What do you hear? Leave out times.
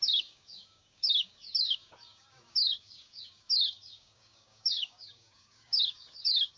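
Kecial (white-eye) calling.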